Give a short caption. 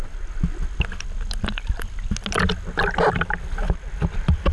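Water rushing and sloshing around an underwater camera: a steady low rumble.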